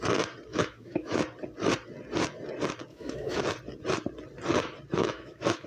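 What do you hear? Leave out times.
Close-up chewing of powdery blender-crushed ice.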